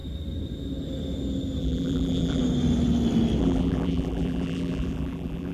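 Turboprop airliner passing by: a rumbling drone with a high turbine whine, swelling to its loudest about halfway through and then fading as the whine slowly falls in pitch.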